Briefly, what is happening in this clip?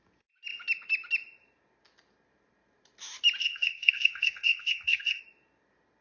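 Cockatiel calling in quick runs of sharp repeated chirps.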